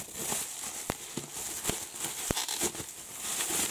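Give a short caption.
Bubble wrap rustling and crinkling as it is pulled off a book, with many sharp crackles.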